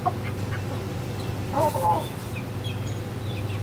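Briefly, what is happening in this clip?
Chickens clucking.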